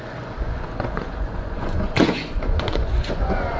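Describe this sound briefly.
BMX bike riding on concrete: tyres rolling.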